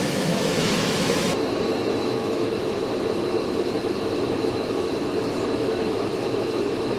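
Steady machine and ventilation hum of an industrial 3D-printing hall, with faint high whines. A hiss drops away about one and a half seconds in, and the hum carries on unchanged.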